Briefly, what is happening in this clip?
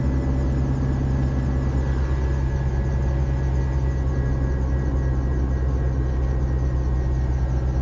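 Small training helicopter's engine and rotor running steadily on the ground during warm-up before takeoff, heard from inside the cabin.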